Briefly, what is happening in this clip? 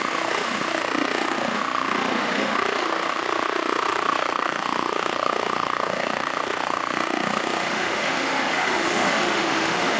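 Rescue helicopter lifting off and climbing away, its turbines and rotor running steadily at take-off power.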